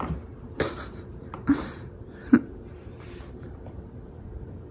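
Cats shifting on a cardboard cat-scratcher box, making about three short scuffs and rustles on the cardboard.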